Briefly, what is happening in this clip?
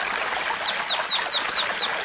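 A stream running steadily.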